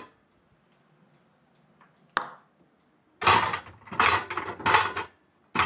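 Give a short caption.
Metal cooking pots, pans and utensils clanking and scraping in bursts of clatter.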